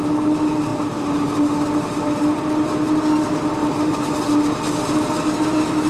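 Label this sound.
forage harvester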